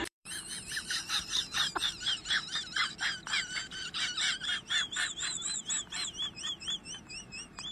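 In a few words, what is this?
rooster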